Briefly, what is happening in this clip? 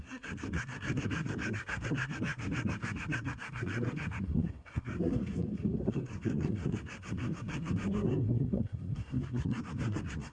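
Hand saw cutting through wood with steady, rhythmic strokes.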